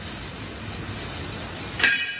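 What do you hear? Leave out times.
Robotic MIG welding arc on a square tube: a steady hiss.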